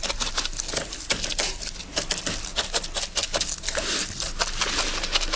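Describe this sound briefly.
Paintbrush stippling polyester resin into chopped strand fibreglass mat in a mould: a rapid, irregular run of dabbing taps as the mat is wetted out.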